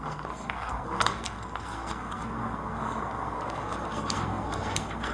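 Hands fitting small wooden parts of a circuit kit: faint rustling with a few light clicks, the sharpest about half a second in.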